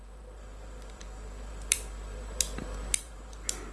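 Small metallic clicks from the exposed lockwork of a Manurhin MR73 revolver as the trigger and its wheeled reset slider are worked by hand. Four sharp clicks come in the second half, a little over half a second apart, over a low steady hum.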